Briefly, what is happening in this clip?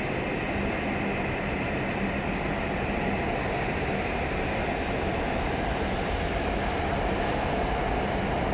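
W7 series Shinkansen electric train pulling out of the station and gathering speed, a steady rushing run of wheels and motors that grows gradually louder.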